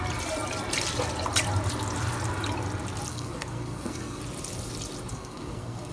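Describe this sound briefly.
Water dripping and splashing in a pot as wet, rinsed rice vermicelli noodles are lifted out and folded by hand.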